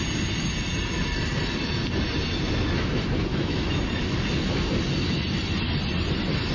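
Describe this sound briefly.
Loaded coal hopper cars rolling slowly past on the rails: a steady rumble of steel wheels on track with a high-pitched squeal from the wheels.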